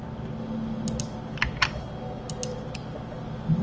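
Scattered clicks of a computer mouse and keyboard during editing: about eight sharp clicks, several in quick pairs, over a faint steady hum.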